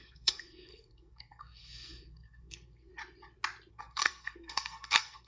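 Kitchen scissors snipping through a cooked crab leg's shell: a string of sharp cracks and crunches, most of them in the second half.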